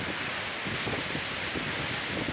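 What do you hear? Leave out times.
Rough sea: a steady rush of surf and breaking waves, with wind buffeting the microphone in short gusts now and then.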